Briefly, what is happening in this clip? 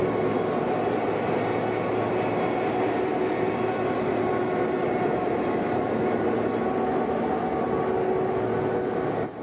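Victorian Railways X-class diesel-electric locomotive X31 rolling slowly past at close range, its diesel engine running steadily. Brief high-pitched squeaks come and go throughout.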